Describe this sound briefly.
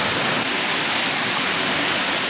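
Steady rush of fast-flowing water, an even hiss with no break.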